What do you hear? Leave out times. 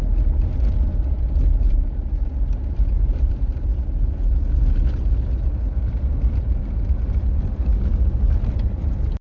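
Diesel car on the move.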